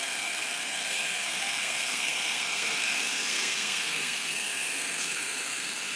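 Glassworker's bench torch burning with a steady, unchanging hiss.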